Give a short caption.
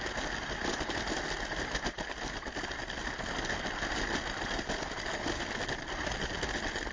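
RC car driving over gravel, heard from a camera mounted on its chassis: a loud, steady rough noise of tyres and rattling body, with a high whine from the car's motor and drivetrain.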